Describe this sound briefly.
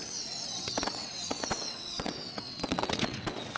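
Fireworks going off.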